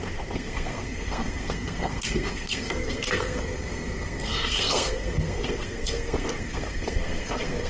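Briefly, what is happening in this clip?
Close-miked eating sounds: chewing, with the wet squish of fingers mixing rice into curry on a plate and scattered small clicks.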